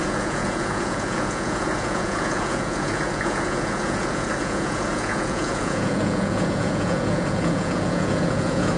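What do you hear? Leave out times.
Hoover W3590 single-tub washing machine pumping out its wash water, the drain pump humming steadily as water runs out of the hose into a steel sink.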